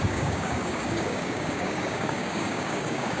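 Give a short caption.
Swollen, muddy floodwater rushing past an eroded earth bank: a steady rushing noise.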